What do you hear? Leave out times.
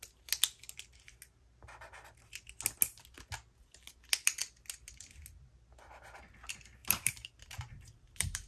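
Scattered sharp plastic clicks and taps as Zebra Clickart retractable marker pens are clicked and handled, with a few short stretches of the felt tip scratching across paper between them.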